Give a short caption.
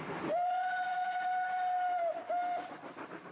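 A historic train rolling past, its wheels clicking rhythmically over the rail joints and growing louder as it approaches.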